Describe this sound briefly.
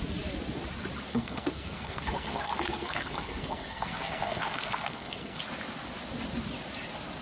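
Water sloshing and splashing as a person wades through shallow water handling a hoop net.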